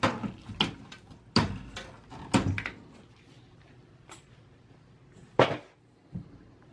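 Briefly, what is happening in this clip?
Irregular sharp clicks and knocks of plastic and sheet metal as a computer's rear system fan is pried loose with a screwdriver and lifted out of its steel tower case.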